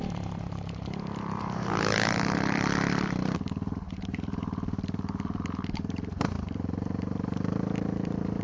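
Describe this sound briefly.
Honda CRF230F dirt bike's single-cylinder four-stroke engine running under throttle, heard from a helmet camera.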